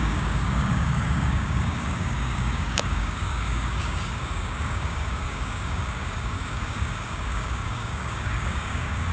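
Steady outdoor background noise with a low rumble like distant traffic, and a single faint click about three seconds in.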